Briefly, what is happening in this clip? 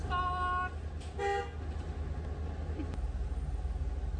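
Ford E350 shuttle bus driving, its engine and road noise a loud, steady low rumble inside the cab.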